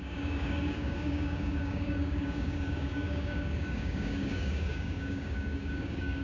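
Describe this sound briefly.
Union Pacific 6254's air horn sounding for a grade crossing.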